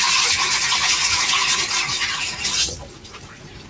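Kitchen tap running as hands are washed under it: a steady hiss of water that fades and is shut off about three seconds in.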